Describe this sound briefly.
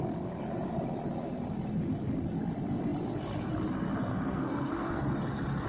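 Engines of flathead-powered dirt-track race cars running at racing speed around the oval, a loud, steady drone.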